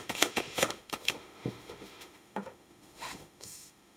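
Tarot cards being shuffled and handled: a fast run of card clicks in the first second or so, then sparser clicks and a few soft slides and rustles.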